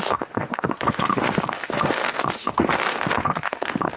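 Plastic film canisters clattering close to the microphone: a rapid, irregular run of light clicks and knocks as they land and rattle against it.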